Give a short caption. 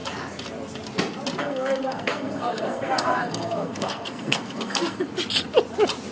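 Background chatter of restaurant diners.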